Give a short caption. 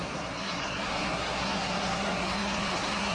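John Deere 4955 tractor's 7.6 L six-cylinder turbo diesel engine running steadily at idle.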